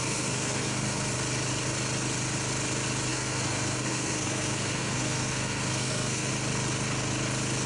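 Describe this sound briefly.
Pressure washer running steadily while its spray wand rinses soap foam off a car, with an even hiss of the water jet over the motor's low hum.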